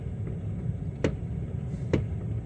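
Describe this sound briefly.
Car engine idling, heard from inside the car.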